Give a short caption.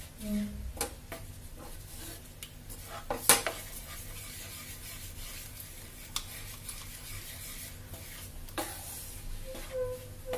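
Wooden spatula stirring thick custard in a metal pan, rubbing and scraping against the pan, with a few sharp knocks. A low steady hum runs underneath.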